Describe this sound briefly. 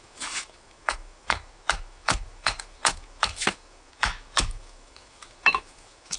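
Carving hatchet chopping a wooden spoon blank that stands on a stump chopping block.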